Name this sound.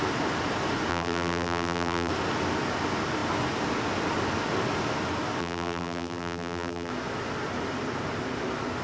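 machinery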